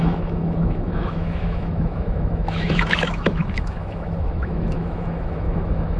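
Water lapping and slapping against a kayak hull with wind on the microphone, while a fish is being reeled in on a spinning rod. About three seconds in comes a brief scratchy rattle of clicks.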